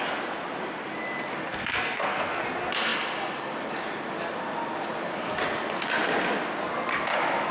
Part Third Floor, Belfast, UK - Arthur Square
Recording of an individual gospel preacher while skateboarders, pedestrians, and a flautist. The public setting resembles some of the pre-covid conditions of what I remember, an intertwined community of sounds.